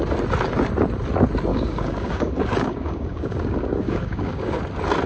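Motorcycle riding over a rough gravel track, with wind rushing over the microphone and a steady low rumble of engine and road, plus a few faint knocks from bumps.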